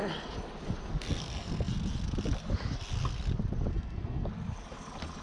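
Wind gusting across the microphone on an open fishing boat, heaviest from about a second and a half to four and a half seconds in, over the steady run of the boat's outboard motor.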